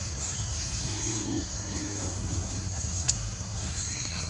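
Forest ambience: a steady high-pitched drone of insects over a low rumble, with a few faint short calls and one sharp click about three seconds in.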